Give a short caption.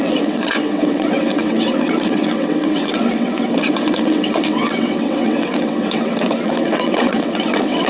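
Hands working a cardboard box and paper strips: scattered light taps, rustles and clicks.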